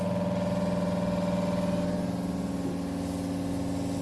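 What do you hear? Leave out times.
Small 12-volt diaphragm pump of a soft wash rig running steadily, pumping wash solution out to a spray wand, with a continuous hum.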